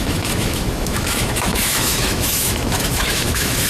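A flat cardboard storage box being lifted and folded by hand: cardboard scraping and rustling with scattered light clicks, loudest in a longer scrape in the middle.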